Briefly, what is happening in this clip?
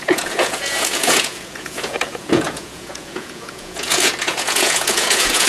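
Plastic pouch of brownie mix rustling and crinkling as it is handled and pulled open.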